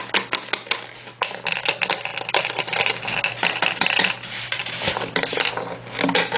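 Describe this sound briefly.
Thin plastic Aquarius drink bottle being handled and squeezed, crinkling and clicking in quick, irregular bursts, over a steady low hum.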